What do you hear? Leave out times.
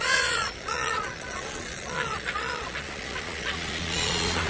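Black-headed gulls calling in a flock.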